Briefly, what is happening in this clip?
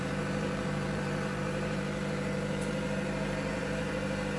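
Kubota V3800T four-cylinder turbo-diesel generator sets running steadily at about 1500 rpm as one is synchronised to the other: a steady engine drone with a low hum.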